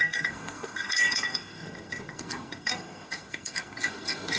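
Light metallic clinks and ticks as a cross-drilled brake rotor is handled on the hub and a bolt is threaded in by hand, a few clinks ringing briefly; the loudest comes about a second in.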